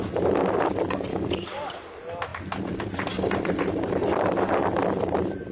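Tennis doubles rally on a hard court: racket strikes, ball bounces and players' footsteps as repeated sharp knocks, over people talking and a steady low hum.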